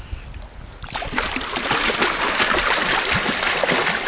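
Water splashing and churning in shallow river water as a released steelhead kicks away. It starts abruptly about a second in, with a low rumble before it.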